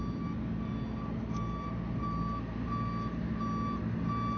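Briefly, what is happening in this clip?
Bobcat skid-steer loader with its engine running steadily and its reversing alarm beeping. The alarm gives a few beeps early, pauses.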